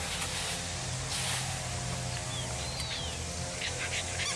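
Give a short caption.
A steady low hum.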